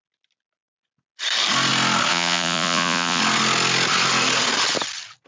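Jigsaw cutting straight through a board: the saw starts about one and a half seconds in, runs steadily for about four seconds, then stops, followed by a few light knocks.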